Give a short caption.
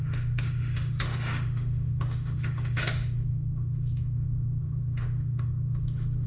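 Plastic wiring-harness connectors and loom clicking and knocking as an auxiliary light harness is handled and plugged in: a scatter of short, irregular clicks over a steady low hum.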